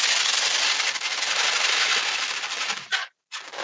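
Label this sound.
balloon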